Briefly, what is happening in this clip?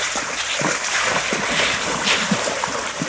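Irregular splashing of horse hooves, a dog and a person's feet wading through shallow river water, over a steady rush of water noise.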